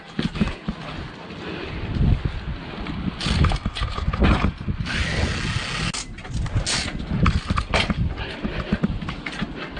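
Mountain bike rolling over rough concrete, with repeated knocks and rattles from the bike and a low rumble of wind on the microphone; a hissy stretch of tyre or wind noise comes about five seconds in.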